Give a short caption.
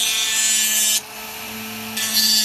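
Small rotary tool with a sanding drum running, sanding a thin pine knife-handle scale.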